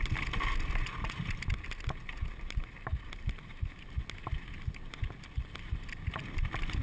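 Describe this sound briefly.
Mountain bike rolling over a rough, rocky dirt trail: a steady low rumble from the tyres with frequent sharp clicks and knocks as the bike rattles over bumps and stones, plus some wind on the microphone.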